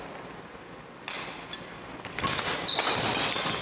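Badminton doubles rally getting under way: sharp racket strikes on the shuttlecock and sneakers squeaking on the court floor, after a quieter first second.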